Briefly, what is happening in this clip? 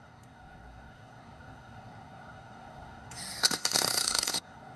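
MIG welder arc crackling as weld wire is laid into a hollow steel spark plug body to fill it.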